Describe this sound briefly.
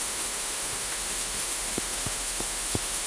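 Steady rain falling.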